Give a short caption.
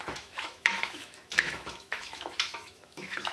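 A black spoon stirring thick oxtail and butter bean stew in a stainless steel pot: wet stirring with the spoon scraping and knocking against the pot in irregular strokes.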